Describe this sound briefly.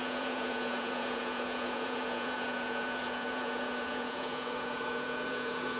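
Techspan Rion hot air plastic-welding tool running steadily, a constant rush of blown air with a thin steady whine and a low hum beneath it, swelling slightly a couple of times.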